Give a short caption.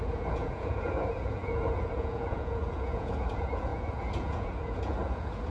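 An electric commuter train running steadily along the track, heard from inside the driver's cab. There is a constant rumble of wheels on rail, a held whine, and occasional clicks as the wheels pass over rail joints.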